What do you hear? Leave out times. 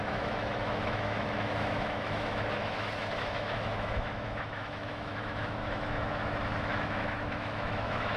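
Steady machine hum: one constant tone over an even wash of mechanical noise, with no change in speed or load.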